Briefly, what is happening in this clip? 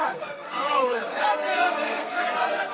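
A crowd of many voices talking and calling out at once, overlapping chatter with no single speaker standing out.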